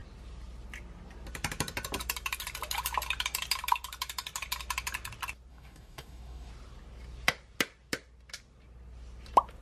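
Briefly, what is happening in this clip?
An egg cracked against a glass cup.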